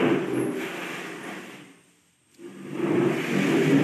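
Plastic chair dragged across a marble floor, its legs scraping in two long pushes of about two seconds each.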